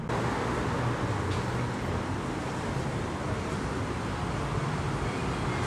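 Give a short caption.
Steady street noise of road traffic, with a low rumble.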